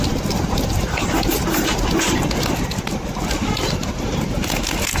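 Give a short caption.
Sugar glider chewing a cicada.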